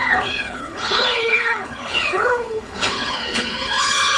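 Kittens meowing: about four high, wavering meows in a row, the last one drawn out.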